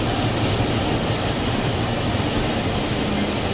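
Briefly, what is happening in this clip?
Interior running noise of a 2007 NABI 60-BRT articulated natural-gas bus under way: steady engine and road rumble from its Cummins Westport ISL G inline-six.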